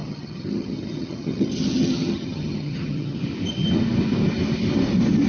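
Sydney S-set double-deck electric train rolling along the platform, its wheels rumbling on the rails, with a brief hiss about one and a half seconds in.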